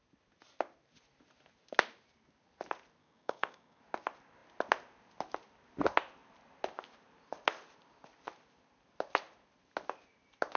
High Heels walking OWI
simply shoes walking